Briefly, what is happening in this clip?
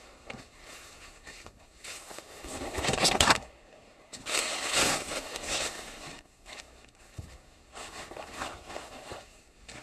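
Rustling and crinkling of a silver foil reflective car sunshade as it is handled, unfolded and fitted to the windscreen.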